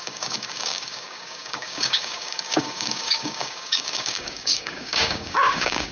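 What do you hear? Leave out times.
A Hot Wheels toy car's blister pack is handled and opened: irregular clicks, plastic crinkling and card tearing.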